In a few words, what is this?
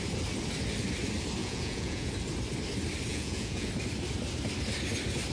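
freight train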